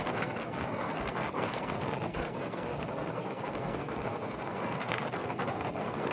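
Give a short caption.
Wind buffeting the microphone at the open window of a moving passenger train, over the steady running noise of the train on the rails.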